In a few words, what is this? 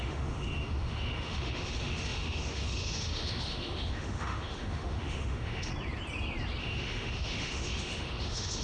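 ambient birdsong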